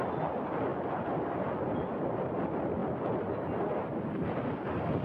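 Wind buffeting a phone microphone that is moving fast along a road: a steady, loud rushing noise with no distinct engine note.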